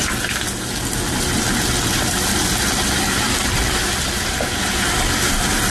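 Tortilla triangles frying in hot oil, sizzling steadily.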